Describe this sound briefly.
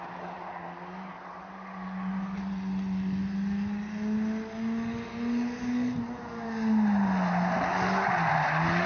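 Eurorod oval-racing car's engine running hard on practice laps.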